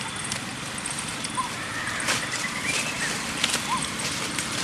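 Dry leaves rustling and crackling as macaques scuffle and play on the leaf-littered ground, with a couple of faint short chirps.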